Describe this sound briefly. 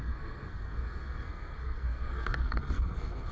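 Riding noise from a moving motorcycle: heavy steady wind noise on the microphone over the engine and tyres.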